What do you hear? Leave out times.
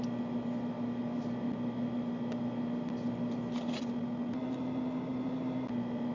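Plastic wrapper and a folding plastic spork handled by hand: scattered crinkles and clicks.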